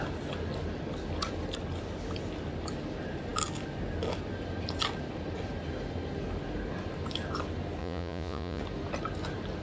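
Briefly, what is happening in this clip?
A person chewing crispy fried tofu and instant fried noodles, with faint scattered crunches at irregular intervals.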